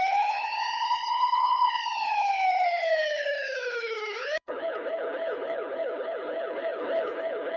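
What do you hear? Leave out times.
Police sirens played one after another in sharp cuts. First comes a slow wail that rises and falls.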